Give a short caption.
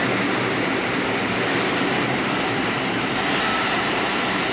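R142 subway train pulling out of the station and running past, with steady motor and wheel noise.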